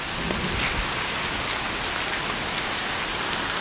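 Steady rain falling, an even hiss of drops with a few sharper ticks of single drops landing close by.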